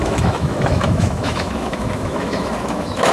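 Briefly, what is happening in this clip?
Two-wheeled caster board (waveboard) rolling over tiled paving.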